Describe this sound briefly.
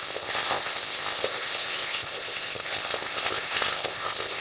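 Curry leaves sizzling and crackling in hot oil with shallots and garlic in a metal kadai, stirred with a wooden spatula.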